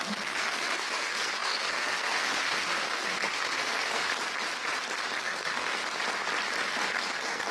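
Audience applauding, a dense, steady clapping.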